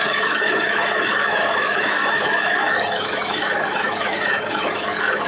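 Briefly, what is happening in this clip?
Borewell drilling rig running steadily: a constant engine hum under dense mechanical noise.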